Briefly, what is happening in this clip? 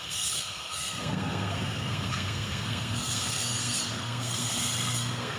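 Hand-tool work on a removed tractor front axle cover: irregular scraping and brushing strokes with sharp clinks and taps of metal.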